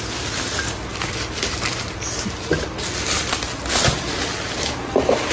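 Plastic bubble wrap crinkling and rustling as hands unwrap it, with a few sharp crackles scattered through.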